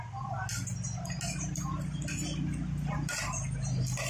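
Close-miked eating: a man chewing a mouthful of rice, with sharp wet clicks and smacks of the mouth and a metal spoon tapping and scraping the plate about five times. A low steady hum runs underneath.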